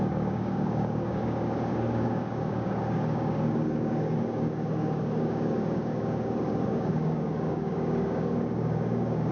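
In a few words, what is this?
airplane engine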